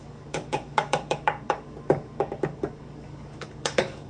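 A shaker bottle shaken over a glass jar: a quick run of about a dozen sharp taps, roughly five a second, then two more knocks near the end. A steady low hum runs underneath.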